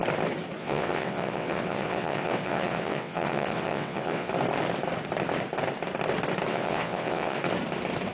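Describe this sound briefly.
Aerial fireworks shells bursting in quick succession, a dense, continuous crackle of many bangs with no break.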